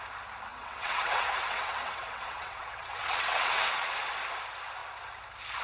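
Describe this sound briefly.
Sea waves breaking and washing on a beach.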